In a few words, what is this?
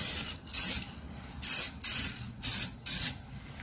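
spray paint can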